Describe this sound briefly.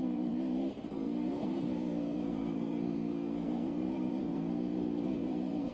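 Enduro dirt bike engine running under way, its revs rising and falling continuously as the rider works the throttle.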